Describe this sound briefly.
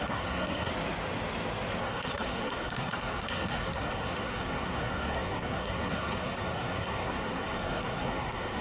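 Antique brass carriage alarm clock ticking.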